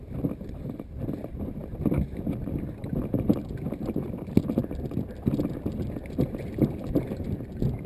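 Someone moving on foot through tall weeds: an irregular rustle of stalks and leaves brushing past, mixed with footfalls and knocks on the microphone.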